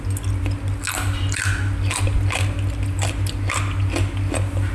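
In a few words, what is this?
chewing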